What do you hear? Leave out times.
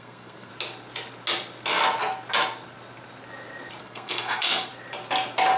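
Irregular clicks and knocks of plastic parts being handled: a Kohler Novita BH-90 bidet seat's plastic mounting plate and its bagged bolts set onto a porcelain toilet bowl and positioned.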